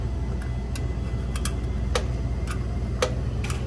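Sharp metallic clicks and ticks at irregular intervals as the wire terminals and start-relay box on a refrigeration compressor are handled. Under them runs the steady low hum of the running condensing unit.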